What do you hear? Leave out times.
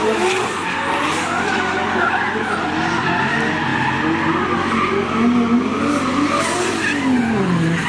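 Drift cars sliding through a course with their tyres squealing. Their engines rev up and down repeatedly as the drivers work the throttle.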